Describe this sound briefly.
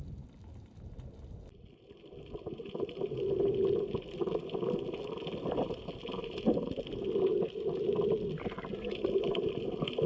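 Muffled water sloshing and gurgling picked up by a camera in a waterproof housing while snorkeling. It starts as a low rumble.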